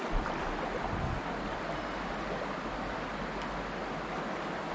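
Shallow rocky trout river flowing through a riffle: a steady rush of moving water.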